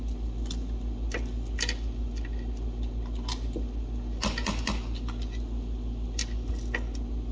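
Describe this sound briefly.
Scattered light clicks and taps of an eyeshadow palette and makeup brush being handled.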